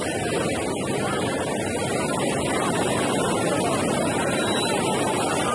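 Ocean surf washing onto the beach: a steady rushing hiss that swells slowly, with faint voices of beachgoers underneath.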